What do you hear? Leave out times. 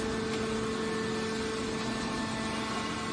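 Hydraulic power unit of a scrap metal baler running: an electric motor and hydraulic pump giving a steady droning hum whose pitch shifts slightly a few times.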